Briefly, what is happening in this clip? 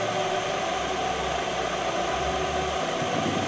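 Steady hiss of background noise.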